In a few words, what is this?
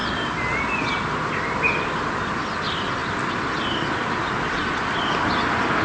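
bird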